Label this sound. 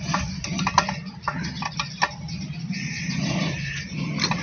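wrench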